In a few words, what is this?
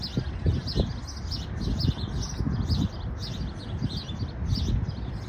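house sparrow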